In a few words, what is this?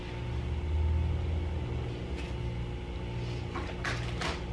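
packaging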